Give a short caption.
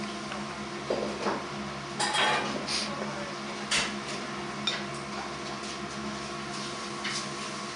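Dishes and cutlery clinking and knocking now and then at a restaurant table, over a steady mechanical hum.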